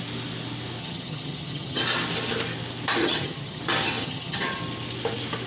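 Bite-sized chicken thigh pieces sizzling steadily in a skillet. In the second half, a spatula scrapes and clatters against the pan several times as the crunchy pieces are scooped out.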